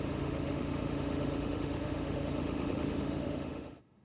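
Diesel engine of a 1.7-ton rubber-tracked mini excavator idling steadily, dropping away sharply near the end.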